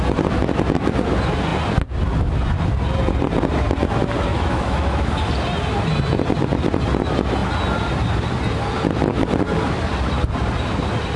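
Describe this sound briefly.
Loud, steady rush of wind on the microphone over distant fireworks bursts.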